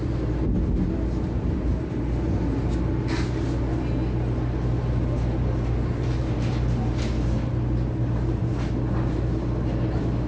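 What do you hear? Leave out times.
Steady low rumble and hum inside the passenger cabin of a Series 500 Shinkansen, with a few faint clicks.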